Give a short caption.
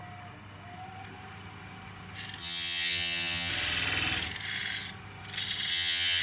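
A parting tool cutting into a large oak blank spinning on a wood lathe, parting off the lid: a steady, loud scraping hiss over the lathe's low hum.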